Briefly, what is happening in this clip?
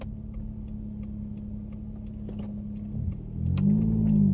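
Turbocharged Mazda MX-6 engine heard from inside the cabin. It starts at a steady run.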